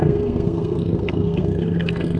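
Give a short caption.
Motorized bangka (outrigger boat) engine running steadily, with a few sharp clicks over it.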